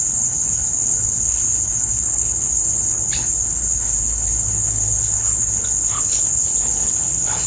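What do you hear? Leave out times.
Steady high-pitched insect chorus, one unbroken shrill tone.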